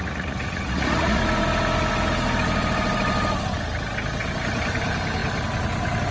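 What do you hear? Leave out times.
Kubota L2500 compact tractor's diesel engine running steadily as the tractor drives and works its loader.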